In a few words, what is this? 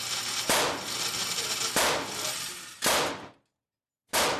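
handgun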